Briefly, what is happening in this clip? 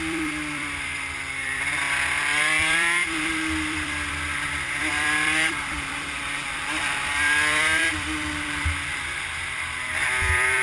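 Honda CR80 two-stroke single-cylinder engine in a Yamaha YSR50 minibike at race pace, revving hard on the straights and dropping in pitch when the throttle is rolled off for corners, several times over.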